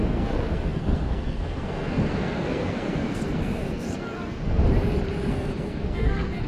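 Sea surf washing over the rocks, with wind buffeting the microphone.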